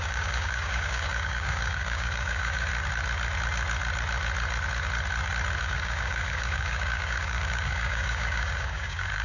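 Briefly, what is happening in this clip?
Farmall tractor's four-cylinder engine idling steadily in the cold.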